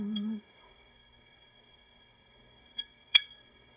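A brief hummed "hmm" from a woman at the start, then, about three seconds in, a small tick and a sharp metallic clink with a short ring: a metal ruler knocking against an enamelled cast-iron pot lid and its steel knob.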